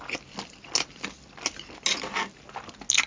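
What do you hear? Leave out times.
Close-miked crunching and chewing of a battered, deep-fried Korean chili pepper (gochu-twigim): a rapid run of crisp crackles from the fried batter, with a few louder bites along the way.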